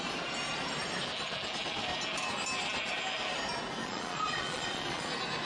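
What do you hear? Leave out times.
Goats bleating.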